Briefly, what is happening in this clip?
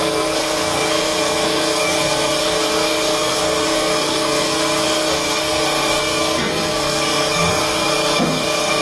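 A motor-driven tool or machine running steadily with a constant whine, with a few faint clicks and knocks over it.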